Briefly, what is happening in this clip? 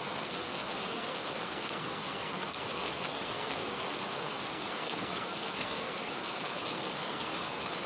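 Steady heavy rain: an even, unbroken hiss of dense drops falling on surfaces.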